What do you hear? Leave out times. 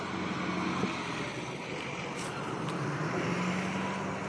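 Self-propelled rail maintenance machines rolling past on the track, their engines humming.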